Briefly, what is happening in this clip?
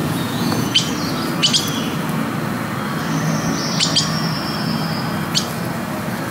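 Short, sharp bird chirps, a dozen or so, often in quick pairs, spaced irregularly, over a faint background.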